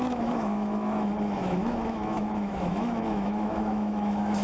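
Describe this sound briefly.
Peugeot 205 Rallye's four-cylinder engine running hard at high revs, heard from inside the rally car's cabin. The pitch holds fairly steady with small rises and falls and several brief dips, and occasional sharp clicks are heard.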